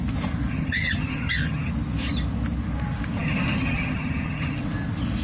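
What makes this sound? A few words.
lovebird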